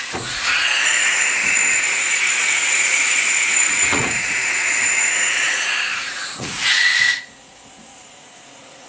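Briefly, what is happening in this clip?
Daewoo DHC400 horizontal machining center working through a pallet change. A loud hiss of air.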